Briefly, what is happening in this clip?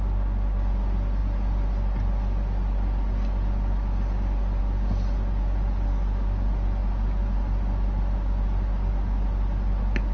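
A steady low hum with a fainter whine above it, unchanging throughout.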